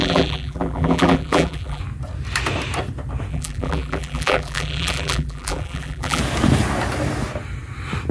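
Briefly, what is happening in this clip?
Lego bricks being handled: scattered plastic clicks and a few sharp knocks.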